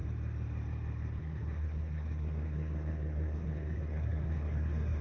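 An engine idling steadily, a deep even hum with no change in speed.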